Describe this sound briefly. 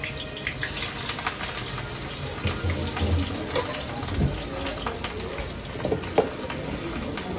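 Roughly chopped onion frying in hot mustard oil in a kadhai for a dal tadka: a steady sizzle with scattered crackles.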